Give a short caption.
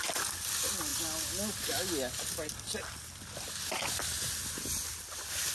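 Dry branches and brush rustling and cracking as a brush pile is pulled apart by hand, with several sharp snaps or knocks.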